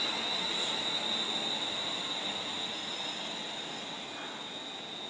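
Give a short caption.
London Northwestern Railway Class 350 electric multiple unit running out along the platform: a steady high whine over wheel noise on the rails, growing fainter as the train moves away.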